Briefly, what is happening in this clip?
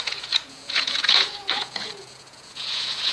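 Plastic bag and foil blister strip of amoxicillin tablets being handled, crinkling in irregular stretches with many sharp clicks.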